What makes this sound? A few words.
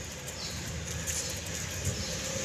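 bird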